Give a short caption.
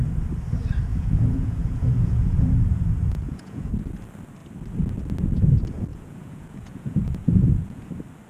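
Wind buffeting the camera microphone in gusts, a low rumbling noise.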